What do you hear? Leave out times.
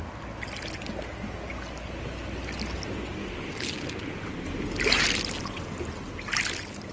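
Small waves lapping and washing over a pebble shore.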